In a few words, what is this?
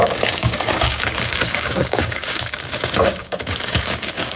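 packaging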